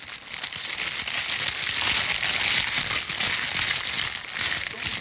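A campfire crackling and hissing: a dense stream of fine irregular pops that swells in the middle.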